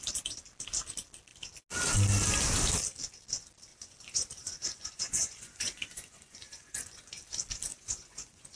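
Marinated chicken pieces deep-frying in hot oil: a faint, steady sizzle of small crackles and pops. About one and a half seconds in, a louder brief noise lasts for about a second.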